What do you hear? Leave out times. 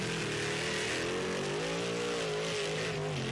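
Formula Offroad buggy's engine revving hard at full throttle on a steep sand hill-climb.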